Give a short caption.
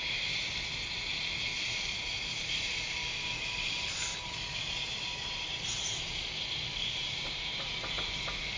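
Small electric drive motors and gearboxes of a homemade four-wheel-drive, four-wheel-steering RC car whirring steadily and high-pitched as it drives and turns on concrete.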